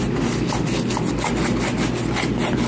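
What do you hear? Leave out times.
Paintbrush stroking and dabbing milk paint onto a woven rattan pumpkin.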